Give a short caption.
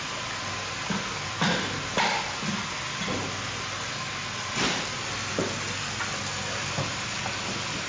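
Irregular sharp knocks from a knife and metal rod working on a whole bluefin tuna carcass on a wooden board.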